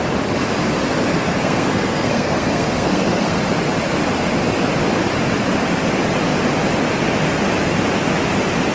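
Multi-tiered forest waterfall cascading over rock ledges into a pool: a steady, unbroken rush of falling water.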